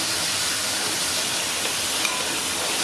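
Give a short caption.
Horse mackerel frying in oil in a steel wok. A few metal clinks come first.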